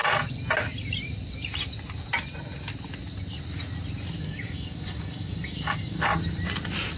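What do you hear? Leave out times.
Camp cooking of sausages in a pan.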